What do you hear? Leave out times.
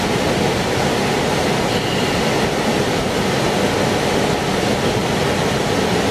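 Electric passenger train passing through a level crossing, a steady rush and rumble of wheels on rail, heard from inside a car.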